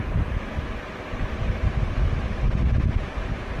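Steady fan-like background noise with irregular low rumbling from air or handling on the microphone.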